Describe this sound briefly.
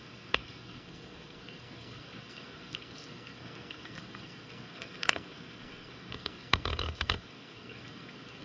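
A cat eating dry kibble from a rain gutter at close range: scattered sharp crunches and clicks over a steady hiss.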